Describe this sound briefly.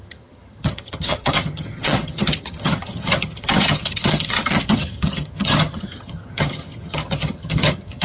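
Hand pliers and cutters clicking and clattering against a DVD player's circuit board and plastic chassis as parts are wrenched and snipped off.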